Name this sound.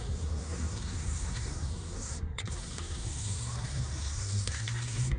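spray paint can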